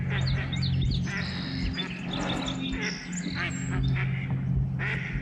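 Ducks calling: a faint scatter of short quacks and chirpy calls, over a steady low hum.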